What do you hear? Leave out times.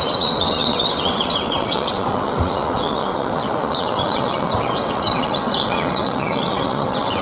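Several songbirds singing phrases and trills again and again over a steady background hiss.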